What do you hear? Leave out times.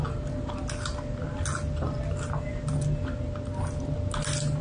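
Close-up chewing and mouth clicks of a person eating a forkful of rice and beans, with occasional taps and scrapes of a plastic fork on a plate.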